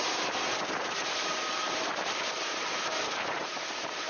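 Suzuki outboard motor of a small center-console boat running under way: a faint steady whine under a steady rush of wind on the microphone.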